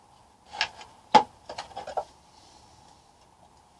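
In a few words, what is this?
sigh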